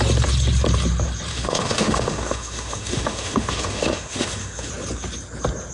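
Light scattered clicks and rustling from hatchling black-headed monitors being handled in a plastic tub among their hatched eggshells. A low hum underneath fades out about a second in.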